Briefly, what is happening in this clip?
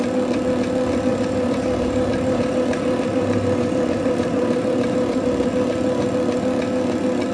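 Electric motor of a Clearline atta kneading machine running with a steady hum.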